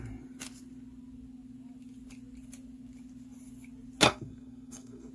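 A trading card being handled in a soft plastic penny sleeve: a faint click about two-thirds of a second in, and one sharp click a little past four seconds as the sleeve is worked off the card, over a faint steady hum.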